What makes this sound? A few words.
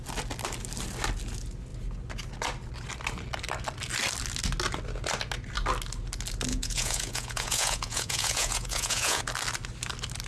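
plastic wrapper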